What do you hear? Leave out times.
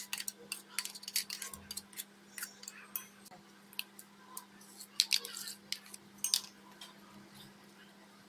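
Steel spoon scraping and knocking against a steel mixer-grinder jar and bowl as ground dal batter is scraped out.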